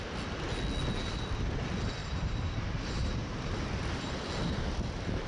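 Heavy surf breaking against a rocky shoreline, with strong wind rushing over the microphone: a loud, steady rushing noise.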